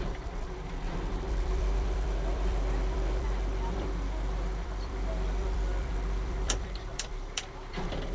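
Small river ferry's engine running with a steady drone over a heavy low rumble. Three sharp clicks come near the end.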